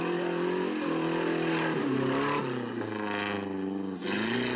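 Off-road race buggy's engine revving hard, its pitch climbing and dropping several times, with a sharp dip and a fresh climb near the end.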